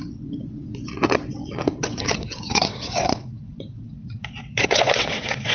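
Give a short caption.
Mouthfuls of refrozen powdery ice being crunched and chewed in bursts: a few faint crunches.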